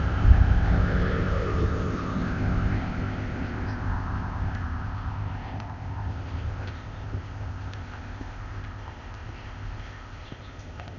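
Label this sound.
car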